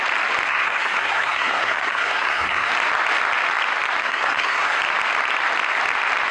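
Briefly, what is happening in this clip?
Audience applauding, a dense and steady clapping.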